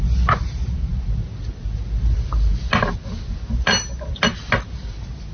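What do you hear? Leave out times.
Metal Tunisian crochet hook handled as stitches are worked off it.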